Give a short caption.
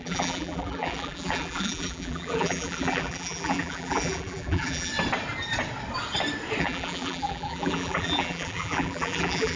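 Railroad tank cars of a freight train rolling past close by: a steady rumble of steel wheels on rail, with frequent clicks and clanks as the wheels cross rail joints.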